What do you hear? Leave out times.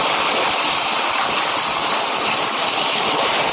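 Flow waterjet's high-pressure stream, turned down to 20,000 psi, hissing as it cuts through a pumpkin, with water spraying and splashing in the catch tank.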